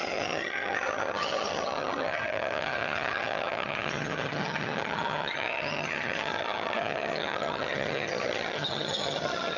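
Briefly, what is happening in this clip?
Basketball being dribbled on a hardwood gym floor, with voices and crowd noise echoing through the hall.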